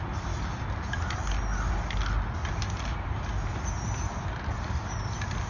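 Aerosol spray-paint can hissing in repeated short bursts with brief pauses between, as red paint is sprayed onto a car door.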